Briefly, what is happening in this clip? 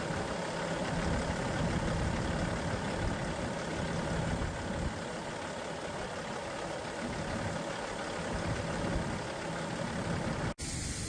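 2008 Peterbilt 388's Caterpillar diesel engine idling steadily.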